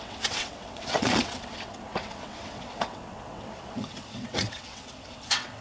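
Footsteps crunching on dry leaf litter, with one loud crunch about a second in, then a few sharp clicks and knocks as an extension cord plug is handled at a portable generator that is not running.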